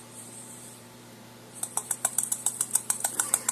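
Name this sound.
slapping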